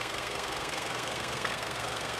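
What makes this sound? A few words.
car engine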